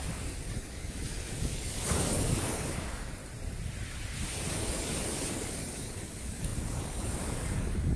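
Sea waves breaking and washing in at the shoreline, the surf swelling louder twice, about two seconds in and again near the end. Wind buffets the microphone with a low rumble.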